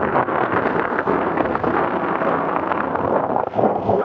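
Wind rushing and buffeting over the microphone of a camera carried on a moving bicycle, a steady noisy roar.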